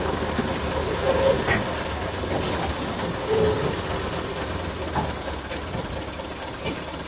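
Tractor diesel engine running steadily under load as it drives the hydraulic tipping of a loaded sand trailer, easing slightly in level toward the end. A couple of brief higher-pitched calls stand out about one and a half and three and a half seconds in.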